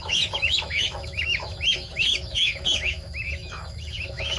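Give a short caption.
A brood of ducklings peeping, many short high peeps overlapping in a dense, continuous chorus.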